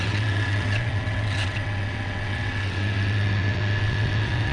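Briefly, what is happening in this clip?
Straight-knife cloth cutting machine's electric motor running with a steady hum and a thin whine as its reciprocating blade cuts through a deep stack of fabric.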